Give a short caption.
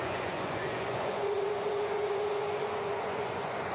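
Boeing KC-135 Stratotanker's four CFM F108 turbofan engines running as the tanker taxis past close by, a steady jet rush with a faint whine.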